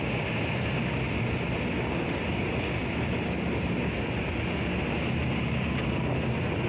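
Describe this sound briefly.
On-board sound of a side-by-side off-road vehicle driving steadily along a gravel track: a continuous engine drone mixed with tyre and wind noise.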